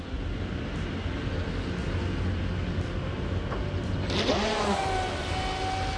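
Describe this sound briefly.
Scale RC model speedboat running on the water under motor power, with a steady low rumble.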